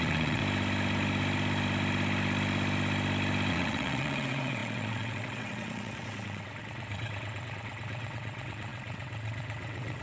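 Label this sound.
diesel engine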